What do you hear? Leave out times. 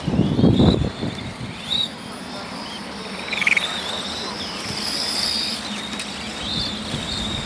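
Radio-controlled F1 racing cars lapping an asphalt track: high motor whines rising and falling in pitch as the cars accelerate and brake through the corner.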